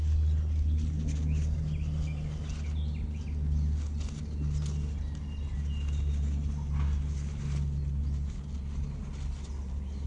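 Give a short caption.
A steady low rumble throughout, with fabric rustling and light clicks as a cloth sleeve is handled and unwrapped from a fishing rod; a few faint bird chirps above.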